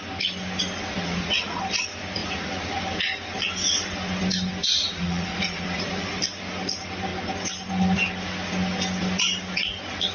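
Close-miked eating sounds: chewing and wet mouth smacks with frequent short, irregular clicks as crispy fried fish is picked apart with the fingers and eaten. A steady low hum runs underneath.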